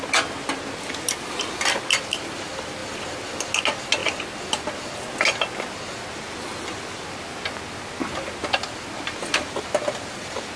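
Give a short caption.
Scattered metallic clicks and taps of a wrench and a homemade tool on the brass pump cylinder of an Optimus 1200M kerosene lantern, as the pump's check valve is worked loose.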